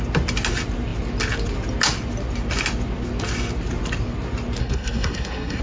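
Scattered small clicks and taps from the recoil starter pulley and spring of a Skilsaw 1616 chainsaw being turned and handled as the spring is wound by hand, with one sharper click about two seconds in. A low steady hum runs underneath.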